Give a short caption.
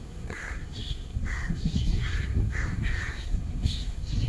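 Crows cawing, about ten harsh calls in quick succession, some following close on one another, over a steady low rumble.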